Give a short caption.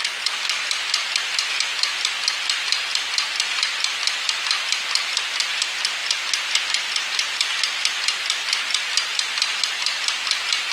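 Clockwork mechanical kitchen timer with a plastic case, ticking steadily and evenly as it runs down.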